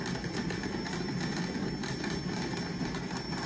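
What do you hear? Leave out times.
Braun food processor motor running steadily, blending a soft garlic mixture in its bowl.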